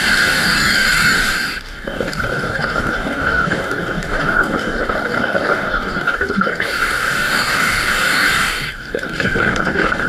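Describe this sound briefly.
Scuba diver breathing through a regulator underwater.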